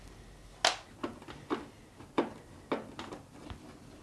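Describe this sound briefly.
A flat blade screwdriver backs small screws out of the plastic ice box cover of a Whirlpool French door refrigerator, making scattered light clicks and taps as the screws turn loose and are set down on the plastic.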